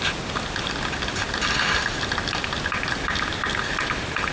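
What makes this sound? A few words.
tennis ball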